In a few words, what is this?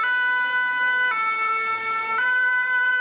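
siren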